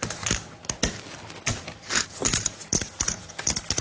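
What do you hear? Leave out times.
Clay poker chips clicking together as they are handled at the table.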